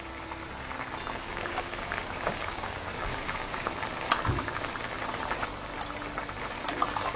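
Sambar boiling in a pot: a steady bubbling hiss with scattered pops of bursting bubbles.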